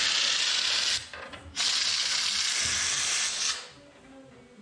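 Air-powered spray gun with a screw-on canister and a long extension wand hissing as it sprays rust treater into a roof channel. It runs in two bursts, released briefly a little over a second in, and stops near the end.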